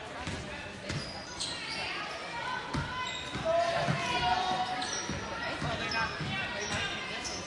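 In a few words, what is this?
basketball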